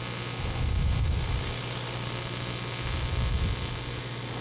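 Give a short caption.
AC TIG welding arc on aluminium.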